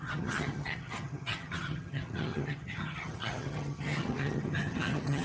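Two long-haired dachshunds play-fighting: panting and scuffling, with short, louder dog sounds near the end.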